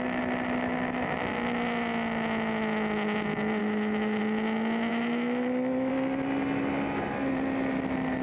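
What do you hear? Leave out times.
Suzuki GSX-R750's inline-four engine running at high revs on track, its pitch rising and falling smoothly through the corners.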